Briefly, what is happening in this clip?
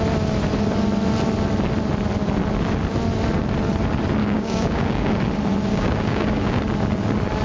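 DJI Phantom 2 quadcopter's motors and propellers humming at a steady pitch under a rush of wind, as it descends to hover just above the ground.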